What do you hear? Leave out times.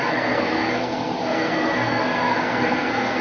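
Daewoo DMV-500 CNC vertical machining center's table traversing back and forth under servo drive.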